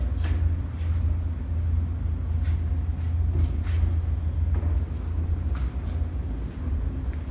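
Scattered light knocks from a large pre-built wooden staircase as it is shifted by hand and walked on, about half a dozen separate taps over a steady low rumble.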